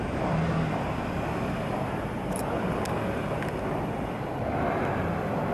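Street ambience: a steady hum of distant traffic, with three faint clicks about halfway through.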